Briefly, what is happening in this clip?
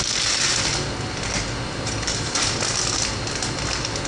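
Plastic bread bag crinkling and rustling in irregular bursts as slices of sliced bread are pulled out of it.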